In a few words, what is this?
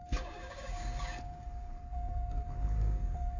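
car engine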